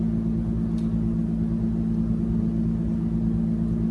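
Steady low electrical-sounding hum with a low rumble beneath it, like an appliance or fan running in a small room, with a faint click about a second in.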